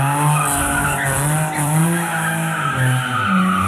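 Infiniti G35 coupe with a swapped-in VQ35HR V6, drifting: the engine's revs swing up and down several times while the tyres squeal and scrub across wet concrete.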